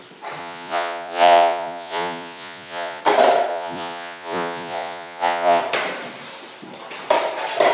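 Steel drywall taping knives scraping and clinking against metal mud pans and dragging joint compound across ceiling drywall. The strokes come irregularly, about one a second.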